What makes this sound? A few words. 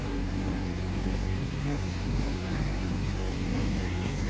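motorcycle engine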